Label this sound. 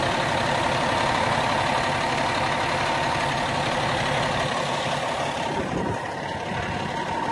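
truck engine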